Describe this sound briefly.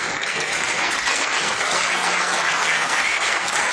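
Audience applause that starts abruptly and holds steady.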